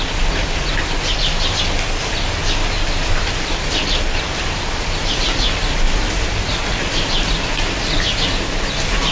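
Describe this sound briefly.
Steady light rain falling.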